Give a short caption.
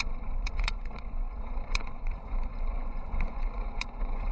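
Wind buffeting the microphone of a camera on a bicycle speeding downhill, a steady heavy rumble mixed with road noise.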